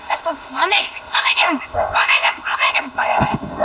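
Dog yelping and barking in about four short, high-pitched, quavering bursts.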